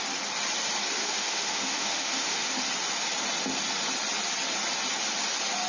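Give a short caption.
Garelu (lentil fritters) deep-frying in hot oil in a steel kadai: a steady sizzling hiss.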